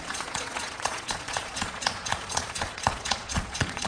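Sparse audience clapping: a thin, uneven patter of separate hand claps.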